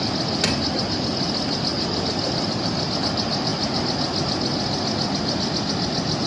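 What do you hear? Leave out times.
Steady, high-pitched insect chorus from the forest, buzzing with a fast pulse.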